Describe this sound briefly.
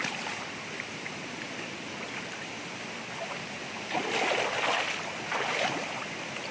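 Shallow rocky stream running steadily.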